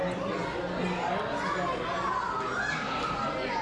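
Indistinct overlapping chatter of children and adults talking.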